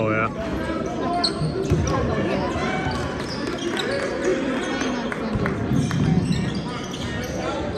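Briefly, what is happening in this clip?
Crowd chatter echoing through a large gymnasium, with a basketball bouncing on the hardwood court.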